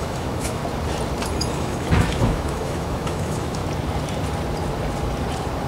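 A pit bull eating french fries off concrete: faint, scattered clicks and smacks of chewing, with a louder crunch about two seconds in.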